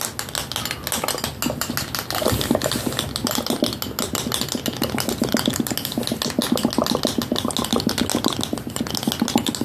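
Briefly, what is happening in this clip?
ASMR hand sounds.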